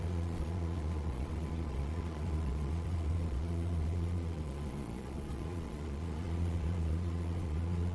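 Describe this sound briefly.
River ferry's engine running steadily under way, a low, even drone with a few steady overtones above it.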